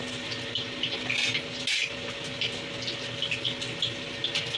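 Whole boiled eggs deep-frying in hot oil in a kadhai, the oil sizzling with scattered crackles and one louder pop about two seconds in.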